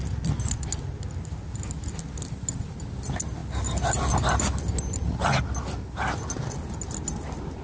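Small dogs digging and nosing in sand: light metallic jingling of collar tags and scattered scrapes and clicks throughout, with a few short sniffing snuffles in the middle.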